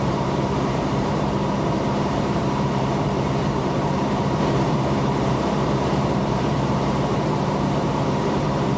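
Steady drone of a 1973 Cessna 172M's four-cylinder Lycoming O-320 engine and propeller in flight, heard from inside the cockpit as an even, unchanging hum.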